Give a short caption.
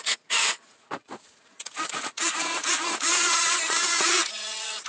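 Small electric motors and plastic gearboxes of 1/24 scale RC construction models whining in short runs that start and stop with the pitch shifting, as the articulated dump truck drives and the excavator tracks and swings.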